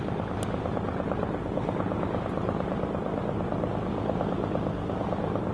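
A small fishing boat's inboard diesel engine running steadily as it motors past, a rapid even chugging.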